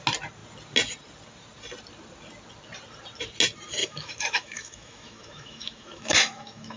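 A spoon clinking against a dish as someone eats: several separate sharp clinks, the loudest about five and a half seconds in.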